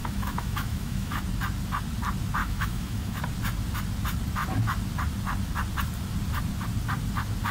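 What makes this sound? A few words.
marker pen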